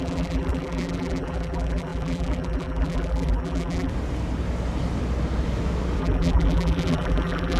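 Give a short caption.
Engines of a Hellenic Seaways high-speed passenger catamaran passing close, a steady low drone over the rush of its wake.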